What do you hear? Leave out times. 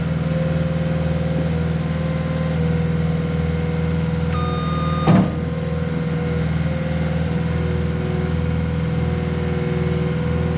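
Cat 259D compact track loader's diesel engine running steadily.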